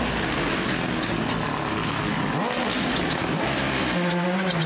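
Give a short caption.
Rally car engines revving hard as cars go through corners, one after another: the revs climb in steps through the gear changes, fall away under braking and rise again on the way out.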